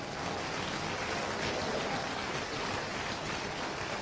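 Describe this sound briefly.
Congregation applauding.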